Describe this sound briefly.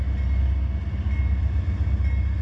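Diesel freight locomotive's multi-note air horn sounding the grade-crossing signal, long, long, short, long, warning of the train's approach to the crossing. Underneath is the steady heavy rumble of the locomotives' diesel engines as the train approaches and passes.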